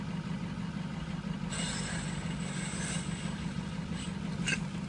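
Steady low mechanical hum, with a faint click near the end.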